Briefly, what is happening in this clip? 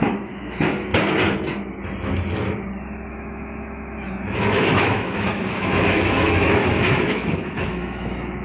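Long-reach hydraulic excavator's diesel engine running steadily under load, with repeated clanks and knocks as the bucket digs into rocky soil and mud.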